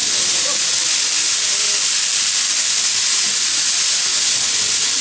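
High-voltage electrical discharge playing over a glass bottle used as an insulator: a steady hiss, strongest in the highs.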